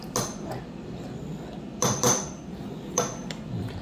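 Metal spoon clinking against a ceramic bowl as a child scoops food: a few sharp clinks with a brief ring, two of them close together about two seconds in.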